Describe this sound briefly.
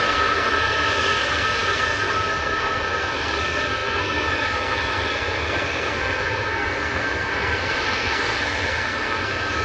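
Jet engines running at idle: a steady whine with two high held tones over a low rumble. The hiss swells a few times.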